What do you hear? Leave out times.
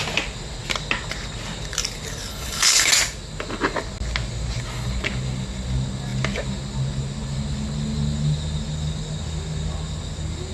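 Clear plastic photocard sleeves and cards being handled: scattered soft crinkles and clicks.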